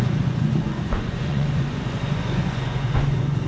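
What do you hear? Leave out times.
A motor vehicle's engine running steadily close by.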